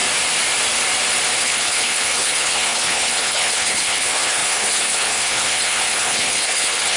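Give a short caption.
Chevalier 2040MV CNC vertical machining center running.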